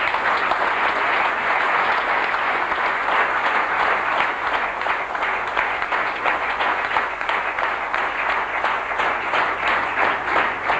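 Audience applauding, starting all at once and going on strongly, then thinning into separate claps in the last few seconds.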